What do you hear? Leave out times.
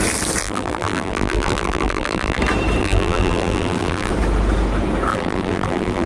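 Clear plastic packaging crinkling and being torn open by hand, with cardboard and paperboard handled in between.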